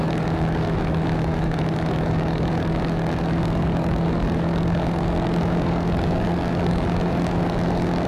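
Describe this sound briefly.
BMW G650GS single-cylinder engine running steadily at highway cruising speed, with wind rush.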